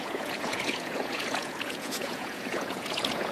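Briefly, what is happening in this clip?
Kayak paddle blades dipping and splashing in river water in an uneven rhythm over a steady wash of moving water.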